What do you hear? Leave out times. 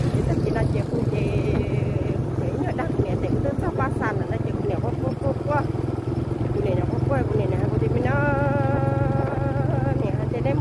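Small motorcycle engine running steadily as it is ridden, a constant low hum under a woman's talking.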